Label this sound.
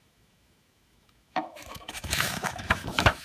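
book page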